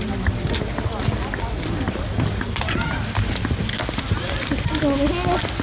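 Footsteps on a flagstone path: irregular short clicks and scuffs, the sharpest one about three and a half seconds in, with faint voices in the background.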